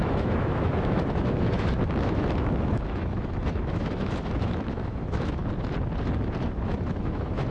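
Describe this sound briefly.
Strong storm wind buffeting the microphone.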